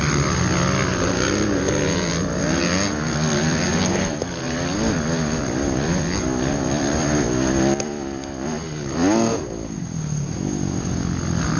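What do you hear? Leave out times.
Motocross bike engine revving hard.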